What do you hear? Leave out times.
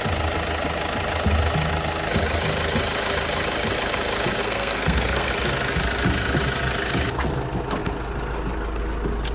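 Mazda MPV's WL-T 2.5-litre turbodiesel idling steadily with a diesel clatter.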